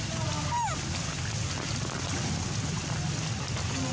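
A baby macaque gives one short, high, falling squeak about a second in, over a steady low background rumble.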